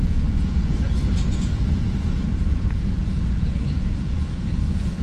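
CTA Red Line rapid-transit train heard from inside the car, with a steady low rumble of wheels on rails and running gear as it pulls into a station.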